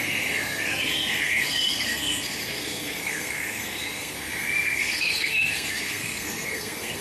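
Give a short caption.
Spring dawn chorus: many songbirds singing over one another in a dense, continuous stream of short high notes.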